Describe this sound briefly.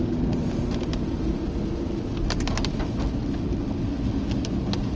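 Mazda RX-8 driving through heavy rain, heard from inside the cabin: a steady low rumble of wet-road and tyre noise with a rain hiss. The rotary engine's hum rises and falls, and a few sharp taps come through at scattered moments.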